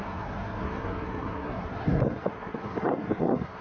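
A steady outdoor traffic hum with wind buffeting the microphone: several irregular gusts in the second half, the loudest sounds here.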